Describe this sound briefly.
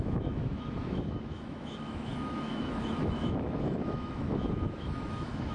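Boeing 777 jet airliner taxiing, its engines at low thrust.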